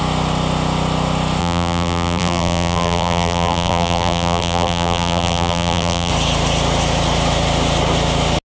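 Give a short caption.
Small gas engine of a Troy-Bilt pressure washer, a Honda motor, running steadily under the hiss of the high-pressure water spray.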